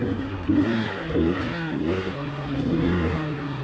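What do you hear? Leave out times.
KTM EXC enduro motorcycle engine revving hard and easing off over and over as the bike is ridden along a dirt track, its pitch climbing and dropping back through gear changes and throttle work.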